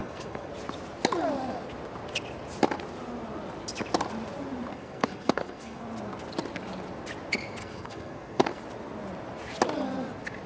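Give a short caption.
Tennis rally on a hard court.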